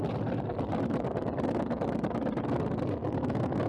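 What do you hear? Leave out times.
Custom chopper motorcycle's engine idling steadily, a loud continuous low throb.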